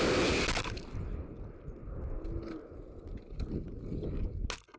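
A rocket motor strapped to a 1:10 RC desert truck firing with a loud, rushing roar that cuts off about a second in. After it come rumbling wind noise and scraping on the onboard microphone as the car tumbles, and a sharp knock near the end.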